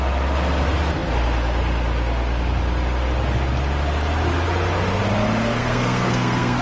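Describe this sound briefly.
Unimog 406's six-cylinder diesel engine working under load as the truck crawls through a muddy creek and up a steep bank.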